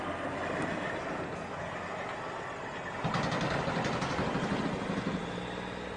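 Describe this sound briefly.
Semi-truck diesel engines passing close.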